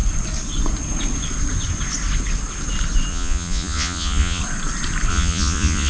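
Rural outdoor ambience: a steady high-pitched insect drone with scattered short bird chirps over a low, uneven rumble.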